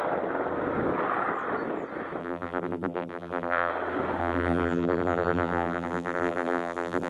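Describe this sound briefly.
NH90 helicopter lifting away from a low hover, its main rotor and twin turbine engines running steadily at high power.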